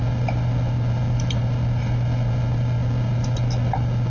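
A few faint computer-mouse clicks, the clearest near the end, over a steady low hum.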